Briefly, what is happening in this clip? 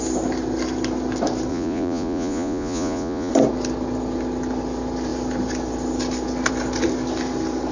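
A paper yeast packet being handled and torn open, with faint crinkles and ticks over a steady hum.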